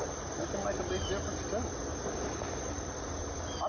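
Insects trilling steadily at one high, unchanging pitch, over a faint low hum.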